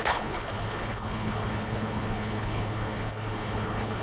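Paratha cooking on a hot iron tawa over a gas burner: a steady low hiss with a faint hum under it, after a brief knock right at the start.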